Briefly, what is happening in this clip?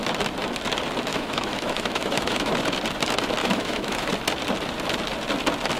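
Steady rain falling on window glass: an even hiss with many small, sharp drop taps scattered through it.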